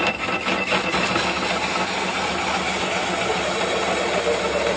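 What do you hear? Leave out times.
Drawknife scraping bark off a log in repeated rasping strokes.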